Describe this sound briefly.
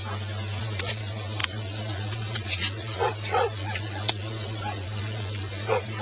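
A steady low hum with a hiss over it sets in after a few sharp clicks.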